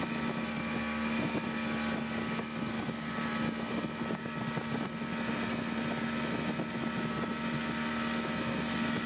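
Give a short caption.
Motorboat engine towing a banana boat.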